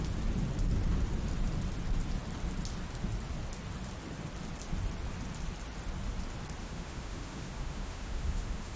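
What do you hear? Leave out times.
Heavy rain falling steadily with rolling thunder rumbling underneath.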